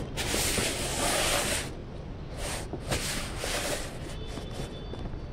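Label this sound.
rustling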